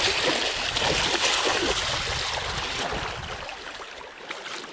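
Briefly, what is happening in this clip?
River water sloshing and splashing close to the microphone.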